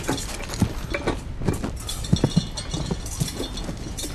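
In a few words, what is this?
clinks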